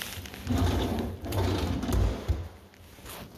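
Wooden pull-out drawer in a kitchen base cabinet sliding along its track, then a sharp knock a little over one and a half seconds in as it hits its stop, with a smaller click just after. The drawers are not soft-close.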